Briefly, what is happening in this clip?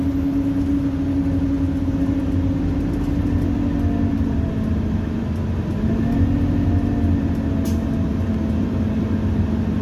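Cabin sound of a 2001 Orion V transit bus under way: its Detroit Diesel Series 50 inline-four diesel runs with a steady drone over low road rumble.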